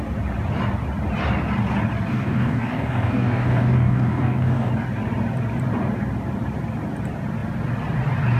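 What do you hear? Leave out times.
Steady low background rumble with a hum, slowly rising and falling in level.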